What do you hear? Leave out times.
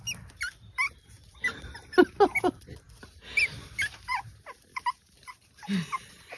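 Young puppy chirping in many short, high-pitched squeaks and whimpers while stuck below a step too high for it to climb.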